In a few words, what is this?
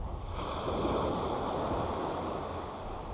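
surf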